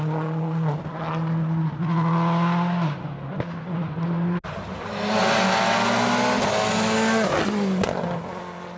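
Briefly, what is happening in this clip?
A World Rally Car's turbocharged four-cylinder engine at full throttle, its revs climbing and dropping back over and over as it shifts through the gears and eases for corners, swelling louder and fading several times.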